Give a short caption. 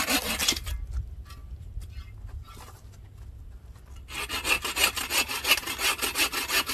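Hand saw cutting through a dead branch for firewood, quick back-and-forth rasping strokes in several bouts with short pauses between.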